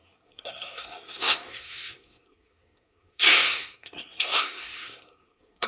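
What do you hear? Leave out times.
Dry uncooked rice grains being scooped by hand from a plastic storage tub and poured into a plastic basin: a series of about a dozen short, rattling pours with brief pauses between them.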